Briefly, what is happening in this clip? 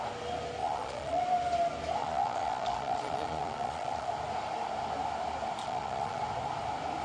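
Steady whirring hum.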